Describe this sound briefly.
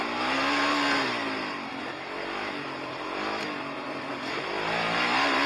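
Sport quad (ATV) engine revving up and down while being ridden.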